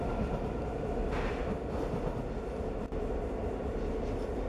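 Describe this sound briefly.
DB ICE 3M high-speed electric train pulling out and moving off over the station tracks.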